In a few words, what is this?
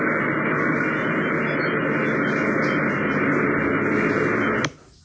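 static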